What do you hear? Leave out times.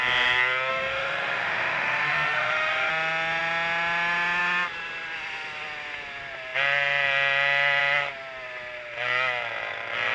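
A pair of McCulloch 5.3 ci two-stroke chainsaw engines driving a vintage kart at racing speed, the pitch climbing steadily along each straight and dropping sharply when the throttle comes off for a corner, again and again.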